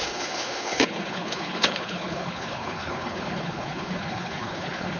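Brief scrubbing noise, then a sharp click about a second in, after which a steady low mechanical hum runs on in the kitchen beside a steaming pot of vegetable soup, with two light clicks shortly after.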